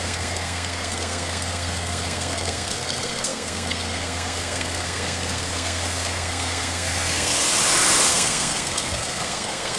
Soundscapes > Urban
Grimsby - 5am
I've always loved an audio vignette, ever since the early days of reel-to-reel. This is Grimsby, 5am, on any winter night. Enjoy. Rain, thunder, ship whistles, hooters, trains, cars, dogs, motor vehicles. compressors, and anything else you might find around a dock or port at 5am. 10 minutes +, nice clean recordings. Made from found PD samples, mixed and mastered using Cakewalk Sonar, a host of plugins, and Goldwave.
Stereo, Cityscape, Fx